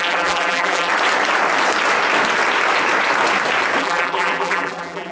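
Audience applauding: dense clapping that dies away about four and a half seconds in.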